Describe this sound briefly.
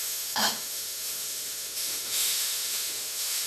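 Pork and cauliflower stir-fry sizzling in a stainless steel wok, with a metal spatula scraping and clanking against the pan in irregular strokes.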